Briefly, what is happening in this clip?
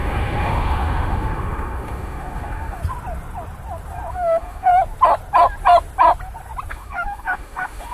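A flock of domestic turkeys gobbling in several bouts.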